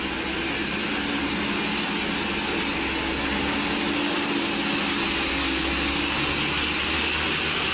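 Diesel engine of a Mitsubishi Fuso Canter dump truck running as the truck drives up and passes close by, with a steady hiss over it.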